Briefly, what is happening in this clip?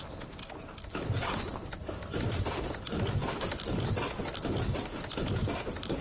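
A Yamaha Jog Aprio Type II scooter's small two-stroke engine is cranked over by kick-starter and electric starter together.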